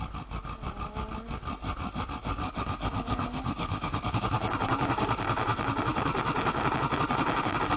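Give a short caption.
A small ridged plastic washboard worn on the chest, scraped rapidly by hand in a steady rhythm.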